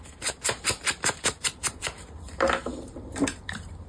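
Cardstock journal card being handled and turned over over paper album pages: a run of small irregular clicks, taps and rustles of card on paper.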